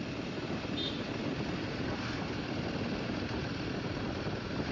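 Royal Enfield Himalayan 450's single-cylinder engine running steadily at low road speed, about 20–25 km/h, with wind and road noise on the bike-mounted camera.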